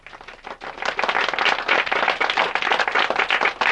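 A small group's applause welcoming a speaker: many hands clapping, swelling over the first second and then carrying on steadily.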